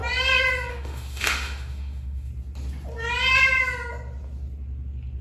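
A cat meowing twice, each call about a second long and rising then falling in pitch, with a short sharp tap between the two calls.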